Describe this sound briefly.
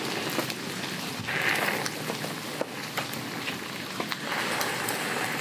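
Heavy rain falling steadily, pattering on the tarp overhead.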